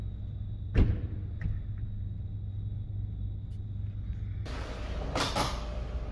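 Steady low hum of room ventilation, a single sharp knock about half a second in, then near the end a louder rush of noise with a clatter as a door is pushed open into a commercial kitchen.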